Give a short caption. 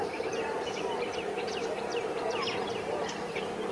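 Small birds chirping in a chorus of quick, falling calls over a steady low hum.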